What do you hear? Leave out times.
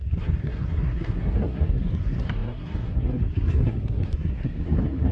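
Wind buffeting the camera microphone with a constant rumble while a mountain bike rolls over a rough gravel trail, its tyres and frame rattling in frequent small clicks and knocks.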